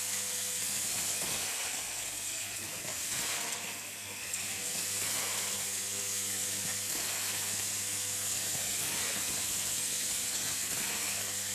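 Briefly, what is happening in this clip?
Several vibratory bowl feeders running together on a screw-packing machine: a steady hum under a dense, hiss-like rattle of screws travelling round the steel bowls and down the feed tracks.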